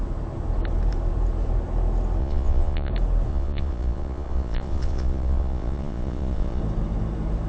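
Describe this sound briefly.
Car engine hum and tyre road noise heard from inside the moving car. The low engine note steps up and down in pitch a few times with changes of speed, and faint scattered ticks sound over it.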